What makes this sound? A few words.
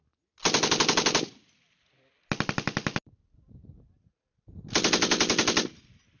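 machine gun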